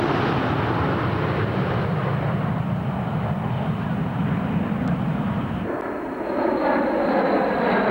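Formation of F-104 Starfighters flying over, their J79 turbojets giving a steady jet roar. About six seconds in the sound shifts, and a high whine glides slowly down in pitch as the jets pass.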